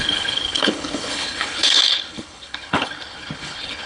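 Metal-on-metal clicks and clinks as a screwdriver and hands work on a metal avionics chassis plate around its coax plugs, with a louder cluster of clinks about two seconds in.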